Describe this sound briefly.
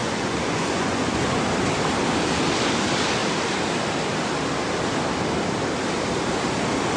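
Sea surf on a sandy beach.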